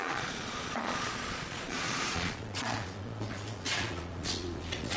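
A few separate knocks and clunks of parts and tools being handled and set down on a metal workbench, with a low steady hum coming in about two and a half seconds in.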